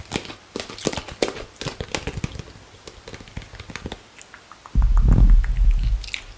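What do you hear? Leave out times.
Fast close-microphone ASMR triggers: dense, rapid crinkling and crackling clicks.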